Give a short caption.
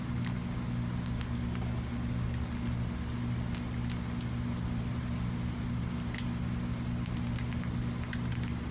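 Gray squirrel chewing food at a wooden feeder box: scattered sharp clicks and crackles over a steady low hum.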